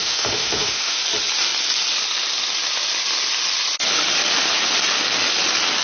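Diced beef sizzling in oil in a nonstick frying pan while a wooden spoon stirs it, with a few soft knocks of the spoon early on. The sizzle drops out for an instant about four seconds in.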